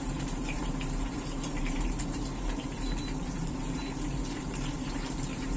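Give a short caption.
Whole large fish frying in hot oil in a stainless steel wok: a steady sizzle with scattered pops of spattering oil.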